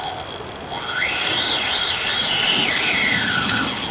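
Large Shimano Baitrunner 12000 spinning reel whining under load while fighting a hooked fish. The whine rises in pitch about a second in, wavers, and falls away near the end, over a steady hiss.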